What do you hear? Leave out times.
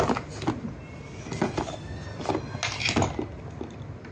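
Cardboard shipping box being handled, turned over and set down on a tile floor.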